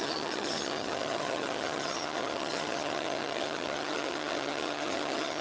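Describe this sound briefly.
Vermeer D24X40A horizontal directional drill's diesel engine running steadily at a loud level with a constant hum, while the rig drives on its steel crawler tracks with a mechanical clatter.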